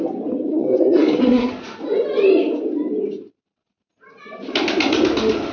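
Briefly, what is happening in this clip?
A flock of domestic pigeons cooing together, a continuous low murmur of overlapping calls.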